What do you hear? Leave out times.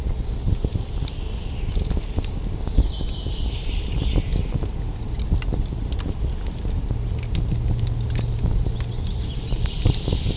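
Campfire crackling: irregular sharp pops and ticks over a low background rumble, with a soft hiss that swells and fades now and then.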